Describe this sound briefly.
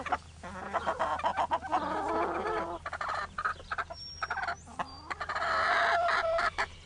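Chickens calling: a rooster crowing several times, with hens clucking in between.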